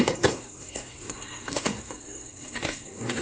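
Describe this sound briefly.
A few knocks and clicks.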